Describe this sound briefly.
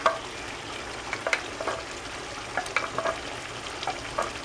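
Pesto and cream sauce sizzling and bubbling in a frying pan, with scattered small pops and clicks.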